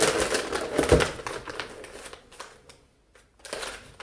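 Packaging rustling and crinkling as hands rummage among wrapped food items in a cardboard box, with a low knock about a second in. A few more crinkles of a foil bag come near the end.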